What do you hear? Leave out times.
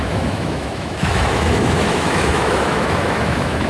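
Ocean surf: waves breaking and washing up onto the shore in a continuous rush.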